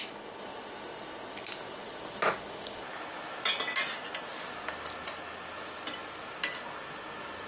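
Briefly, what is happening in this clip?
Small ceramic pieces clinking.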